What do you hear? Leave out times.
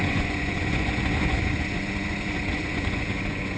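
Gyrocopter engine and propeller running steadily in flight.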